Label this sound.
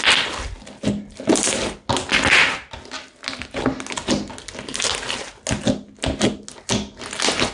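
slime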